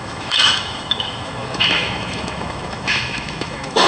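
Baseball bat striking a pitched ball: one sharp crack about half a second in with a brief ring after it. A second, duller knock comes near the end.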